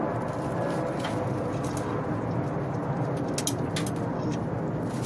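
A few scattered light clicks and taps of a socket wrench working on the turbo manifold's bolts, over a steady low background hum.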